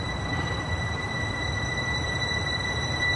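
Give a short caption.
A sustained high-pitched tone, steady in pitch, slowly swelling louder over a low rumble.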